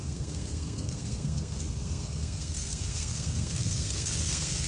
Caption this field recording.
dried grass at the shore of the river is the place where I hide my mics...wind comes through the grass...